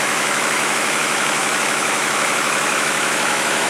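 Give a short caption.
Deutz BF6M1015 V6 diesel being turned over steadily by an electric break-in stand without firing: a motored preliminary run-in of the warm engine. The engine and the stand's drive make an even, unbroken running sound.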